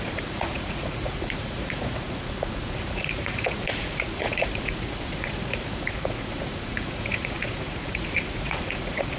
Quillebeuf-sur-Seine, France - Microcosmos
The minuscule life of a pond, recorded with a contact microphone, buried directly into the silt. Small animals are moving, diging, eating.